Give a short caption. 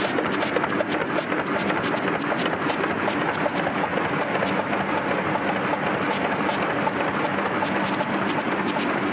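Heidelberg Speedmaster XL 105 six-unit sheetfed offset press running in production as sheets are fed through it: a loud, steady mechanical hum with a dense, fast clatter of ticks.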